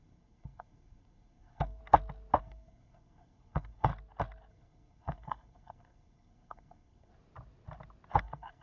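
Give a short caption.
Pileated woodpecker pecking at suet in a wire suet cage: sharp knocks in irregular bursts of several quick strikes, with short pauses between bursts.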